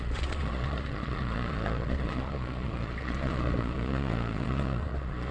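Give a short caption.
Motorcycle engine running as the bike rides over a loose gravel dirt track, with the tyres crunching on stones and wind buffeting the microphone.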